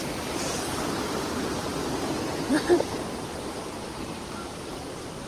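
Steady rush of a mountain river running after heavy rain, an even hiss of water. A short louder sound stands out about three seconds in.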